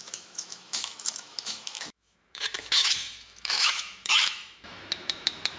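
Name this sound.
metal file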